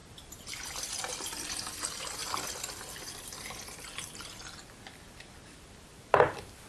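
Spirit poured from a plastic jug through a stainless steel funnel into a glass trial jar, a steady trickle lasting about four seconds. A few knocks follow near the end, the loudest first.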